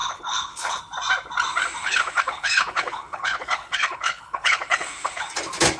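Chukar partridges calling in rapid repeated clucking notes, several a second, with a sharp knock about five and a half seconds in.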